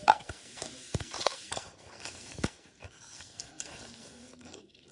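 Handling noise: rustling with a few sharp knocks and taps as toys and the phone are moved about. The loudest knock comes about two and a half seconds in.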